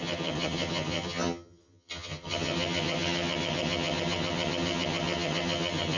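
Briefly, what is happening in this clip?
Industrial lockstitch sewing machine stitching a seam.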